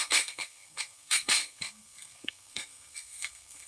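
Plastic Blu-ray case being handled and opened, with a few sharp clicks and snaps: one at the start, two close together about one and a half seconds in, then lighter ticks.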